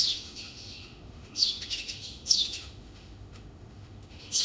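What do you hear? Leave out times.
Birds chirping.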